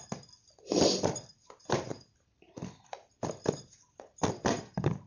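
Tarot cards being shuffled and drawn by hand: soft swishes and a scatter of sharp clicks.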